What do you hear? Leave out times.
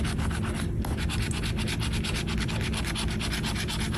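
A handheld scratcher tool scraping the latex coating off a paper scratch-off lottery ticket in quick, faint, repeated strokes.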